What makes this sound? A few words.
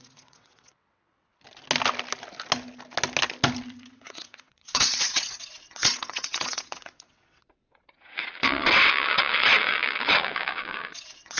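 object crushing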